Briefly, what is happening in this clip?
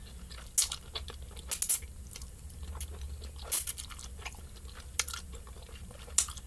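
Close-miked eating of spicy instant ramen noodles.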